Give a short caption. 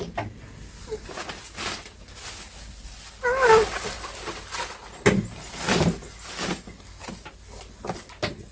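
Knocks and rustles of a woven basket, a wooden stick and a plastic bag being handled on a bamboo floor.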